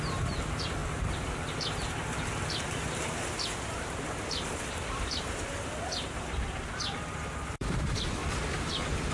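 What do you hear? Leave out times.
Outdoor garden ambience: birds chirping.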